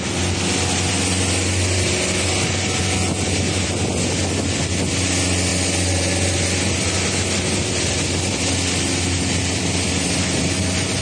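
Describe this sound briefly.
Small motorboat's engine running at a steady low drone, with wind rushing over the microphone.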